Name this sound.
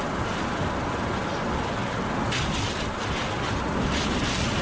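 hurricane wind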